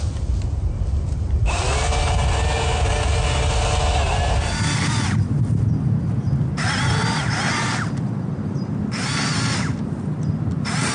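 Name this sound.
pole saw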